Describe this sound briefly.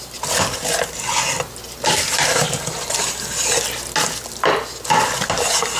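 Wooden spoon stirring raw goat meat, onions, tomatoes and a cup of water in a pressure cooker pot, mixing the wet contents with irregular knocks and scrapes against the pot.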